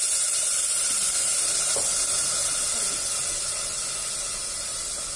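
Water pouring into hot mustard oil and spices in a pan. The oil sizzles and hisses steadily, and the hiss slowly fades as the water and oil settle into bubbling.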